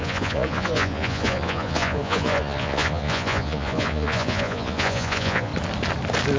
berlin, paul-lincke-ufer: promenade - walk from Ohlauer to Kottbusser bridge
Springtime by the canal!
Do the birds only feel louder because all perception has changed in times of the pandemic corona virus? Or are they actually louder?
Many people - like me - seem to take breaks from home office/schooling/etc to take a walk alone or with one other person.
The topic of 90 % of the conversations is the virus and its effects.
Recorded on the sunny side of the canal in the afternoon, using a Sony PCM D100